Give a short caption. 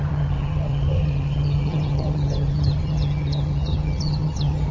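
Small birds chirping and singing, faint runs of quick high notes, over a steady low hum and a low rumble.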